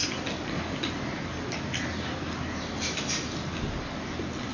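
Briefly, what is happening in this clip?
Eating sounds of rice being mixed by hand on a stainless steel plate: soft squishing with scattered light clicks of fingers and food against the metal, and chewing.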